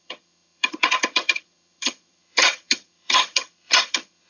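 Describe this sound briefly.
Small metal magnetic balls snapping together as rows and layers are joined.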